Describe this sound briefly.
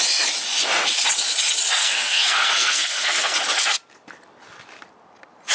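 Canned compressed-air duster spraying through its straw nozzle.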